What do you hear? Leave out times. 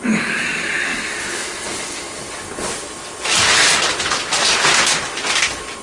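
A shower curtain and its plastic liner pulled along the curtain rod: several short scraping, rustling pulls.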